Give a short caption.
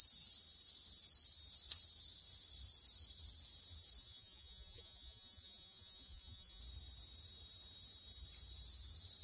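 A loud, steady, high-pitched chorus of forest insects that holds without a break.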